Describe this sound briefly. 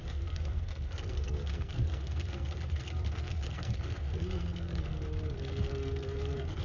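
Car cabin sound while driving through a heavy rain shower: a steady low engine and road rumble with the hiss of tyres on a wet road and rain on the car.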